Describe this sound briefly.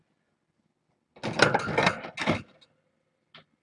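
Cat litter rushing and rattling in a litter box during a litter change.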